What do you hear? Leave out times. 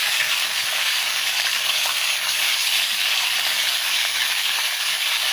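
Pieces of turkey meat sizzling as they fry in a hot iron wok, a steady hiss.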